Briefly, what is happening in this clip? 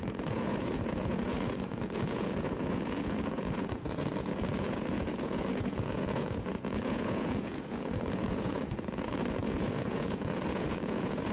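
Fireworks display heard at close range: a dense, continuous barrage of aerial shells bursting, the explosions running together almost without pause.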